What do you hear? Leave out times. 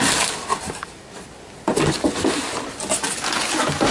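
Wrapping paper tearing and rustling as a large gift is unwrapped by hand.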